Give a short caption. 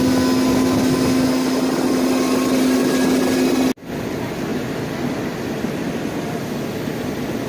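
Open-air parking-lot tram running, its motor giving a loud steady hum.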